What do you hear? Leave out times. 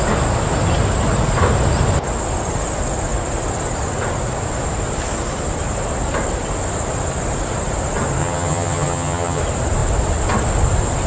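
A steady, high, even insect drone from crickets or similar insects.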